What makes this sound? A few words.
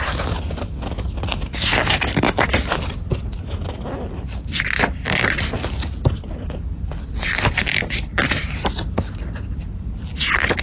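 paper pages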